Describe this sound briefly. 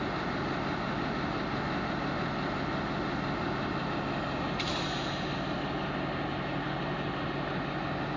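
Caterpillar-engined Alsthom diesel-electric locomotive running steadily at idle with a constant low drone.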